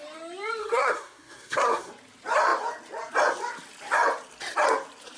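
A dog gives a short whine that rises in pitch, then barks over and over, about one bark every three-quarters of a second, six times.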